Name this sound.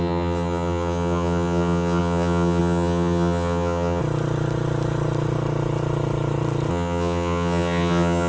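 motorcycle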